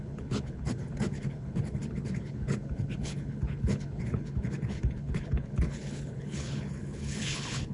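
Fountain pen nib scratching on paper as words are handwritten: faint, quick strokes of the letters, then a longer scratchy stroke near the end.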